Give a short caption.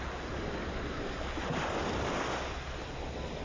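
Small surf washing up the sand and around concrete pier pilings in gentle swells, over a steady low rumble of wind on the microphone.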